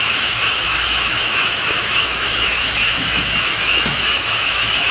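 A chorus of many frogs calling at once, a steady, dense chorus with no pauses.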